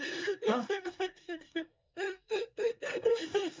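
A person's voice giving short gasping, voiced sounds and a brief exclamation, in a string of quick breaks between bursts.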